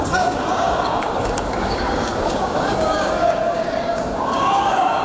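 Table tennis balls clicking off bats and tables in irregular taps, over a background of voices chattering.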